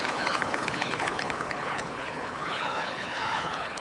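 Distant shouts and calls from soccer players and sideline spectators carrying across an open field, over steady outdoor background noise. Scattered faint clicks run through it.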